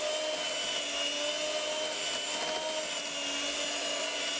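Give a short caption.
Electric kitchen mixer running at high speed, beating muffin batter: a steady motor whine with a slightly wavering pitch.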